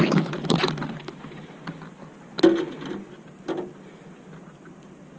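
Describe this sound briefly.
A tree climber shifting in his harness: metal climbing hardware clinking and rope and branches rustling.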